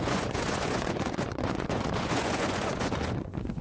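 Tropical-storm wind buffeting the microphone: a loud, continuous gusting rumble that eases slightly near the end.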